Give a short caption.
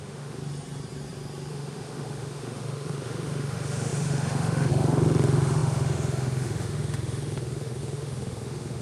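A motor vehicle's engine passing by.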